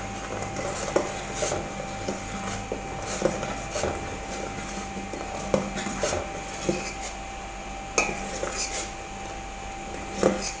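Metal ladle stirring in a metal pot of boiling milk and sugar, giving faint, scattered taps and light clinks against the pot's side, a little louder about two-thirds of the way in and again near the end.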